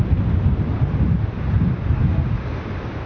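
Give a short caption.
Wind buffeting the camera microphone, a loud low rumble that swells and eases, over the steady wash of surf on the beach.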